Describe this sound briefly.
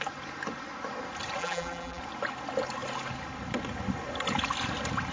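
Kayak paddle strokes in calm river water: the blades dip and pull with soft splashes and scattered drips.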